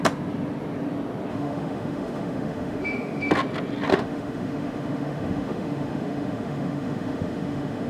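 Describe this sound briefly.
Steady hum of an old Dell Latitude C810 laptop running, most likely its cooling fan.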